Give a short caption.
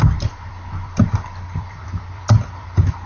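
Typing on a computer keyboard.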